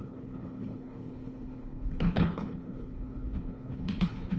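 Drawing pens and pencils being rummaged through and handled, with a cluster of clatters and knocks about two seconds in and a few more clicks and knocks near the end, over a faint steady hum.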